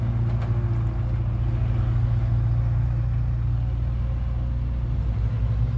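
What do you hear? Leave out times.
Heavy construction machine's diesel engine running steadily.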